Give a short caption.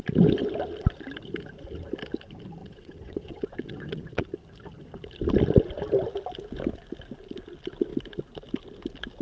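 Water sloshing and bubbling around an action camera held underwater, with many small clicks.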